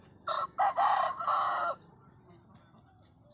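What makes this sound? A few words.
rooster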